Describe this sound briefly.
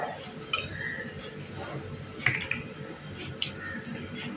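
A few faint clicks and taps of a plastic spoon in a small cup and of cups being handled on a table.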